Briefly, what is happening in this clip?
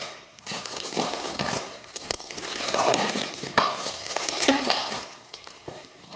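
Packing wrap crinkling and rustling as dishes are unwrapped by hand, with occasional clinks of dishware being handled.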